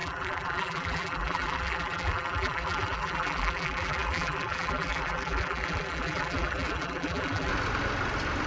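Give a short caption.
Vintage tractor engine running steadily under load as it pulls a mounted plough through the soil.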